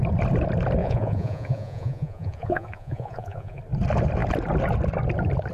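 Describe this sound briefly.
Scuba regulator breathing recorded underwater.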